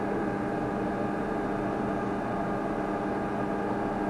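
Steady machine hum with several fixed tones, unchanging throughout.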